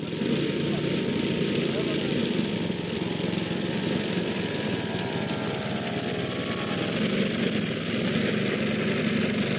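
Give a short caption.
Small 38cc NGH gasoline engine of a radio-control model plane running steadily at low throttle as the plane taxis, propeller turning. The owner describes the engine as running a little rough.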